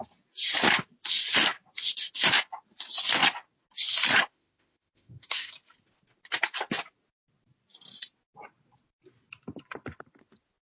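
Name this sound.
phone handling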